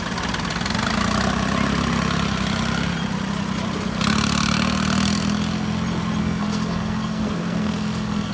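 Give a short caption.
Diesel engines of modified Kubota tractors running under load while pushing sand.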